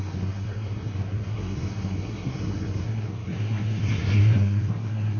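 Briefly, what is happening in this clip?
Ford Thunderbird's FE V8 running at a steady idle.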